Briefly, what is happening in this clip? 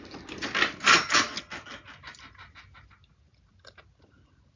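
A child chewing a dry, crunchy MrBeast cookie: a run of short crunching clicks.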